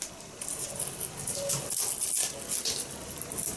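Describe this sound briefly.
Dry garlic skins crackling and rustling as a clove is peeled by hand.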